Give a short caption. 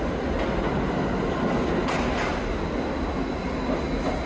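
New York City subway train running on steel rails.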